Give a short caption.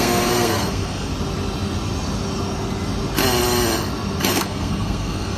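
A hand-held drill runs in short spells, drilling into a steel wheel block housing. It is a hissing whine whose pitch bends under load.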